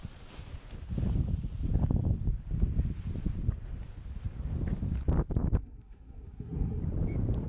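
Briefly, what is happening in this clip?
Wind buffeting the microphone of a paraglider pilot's camera in flight.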